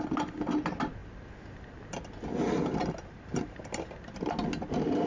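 Hard plastic toy parts clicking and rattling as a small plastic playset and its hinged door are handled: a quick run of clicks at first, then soft scraping and rubbing twice.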